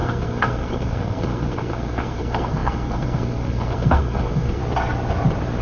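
A handful of faint, irregular clicks and ticks as a water supply line's nut is threaded by hand onto a faucet's threaded tailpiece, the loudest about four seconds in, over a low steady hum.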